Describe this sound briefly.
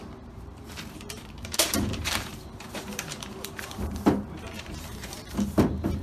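A handful of irregular knocks and clunks, about six in all.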